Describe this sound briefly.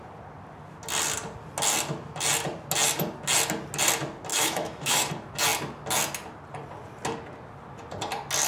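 Ratchet wrench tightening the nut on a generator wheel's axle bolt.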